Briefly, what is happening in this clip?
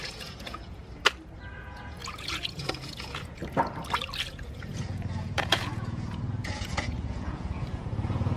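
Water splashing and dripping in a basin as raw crabs are handled and cleaned by hand, with small sharp clicks of shell.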